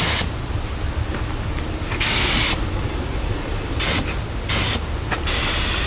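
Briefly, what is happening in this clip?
Gravity-feed air spray gun spraying primer, hissing in on-off bursts as the trigger is pulled and released.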